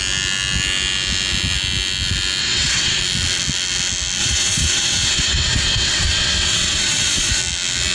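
Cordless Slimline hair trimmer buzzing steadily as it cuts a guide line into short hair, switching off at the very end.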